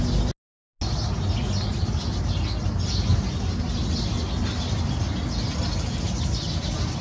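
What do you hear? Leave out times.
A flock of Eurasian tree sparrows chirping together in a dense, continuous chatter as they gather to roost, over a steady low rumble.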